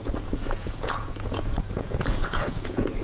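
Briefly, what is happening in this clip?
Close-miked eating of whipped-cream fruit cake.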